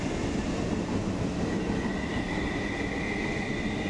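Train running along the track, a steady rolling rumble with a high whine over it.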